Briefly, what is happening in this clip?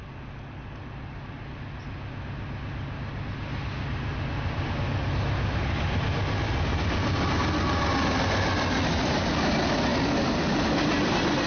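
Norfolk Southern diesel freight train passing close by.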